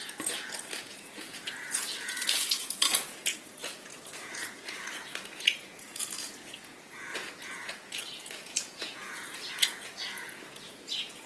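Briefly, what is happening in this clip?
Close-miked eating sounds of a man eating rice and fried hilsa fish by hand.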